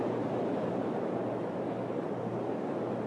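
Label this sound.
sea waves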